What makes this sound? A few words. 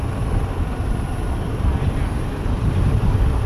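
vehicle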